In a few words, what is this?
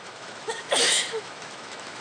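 sneeze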